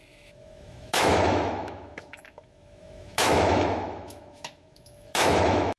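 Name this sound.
pistol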